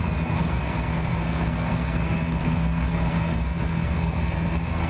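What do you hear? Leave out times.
Small propeller plane's engine running steadily at a constant pitch through the takeoff roll and climb-out.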